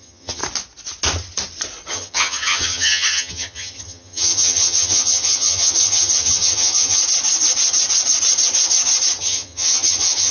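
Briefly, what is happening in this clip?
Waterstone scraped back and forth on sandpaper laid on a flat table, flattening the stone's face, which is worn out of flat from sharpening. The scraping is steady and runs in two long spells with a short break between them, with clicks and knocks of the stones being handled before and after.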